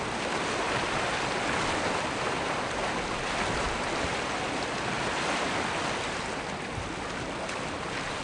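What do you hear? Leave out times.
Choppy sea and breaking waves, a steady rushing and splashing of water as a motor yacht's hull pushes through the chop and throws spray.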